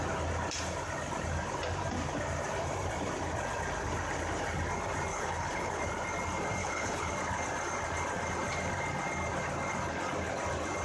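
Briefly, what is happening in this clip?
BMW 525i's 3.0-litre straight-six idling steadily with the newly fitted AC compressor engaged and running quietly.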